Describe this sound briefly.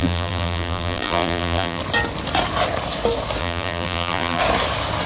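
Geera ribs sizzling in a large metal pot while a spoon stirs and scrapes through them.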